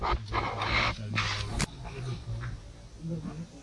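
A dog barking a few times in quick succession over the first two seconds, over a steady low hum.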